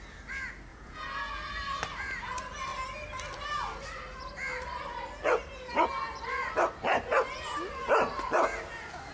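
A dog barking, a run of short, sharp barks in the second half, over faint background voices.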